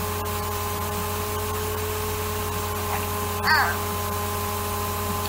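An infant's single short coo about three and a half seconds in, over a steady electrical hum.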